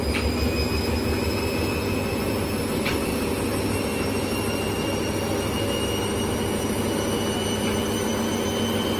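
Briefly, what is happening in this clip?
Indesit front-loading washing machine on a fast spin: a steady high motor whine that creeps slowly higher in pitch, over a fast low throb from the spinning drum.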